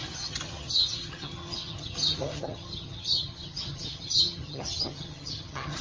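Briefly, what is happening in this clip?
Small birds chirping over and over in short high notes, with a chicken clucking a few times.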